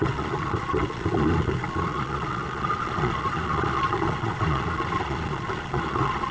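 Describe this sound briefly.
Water rushing and slapping against the hulls of a two-kayak sailing catamaran under way, with irregular small splashes and knocks.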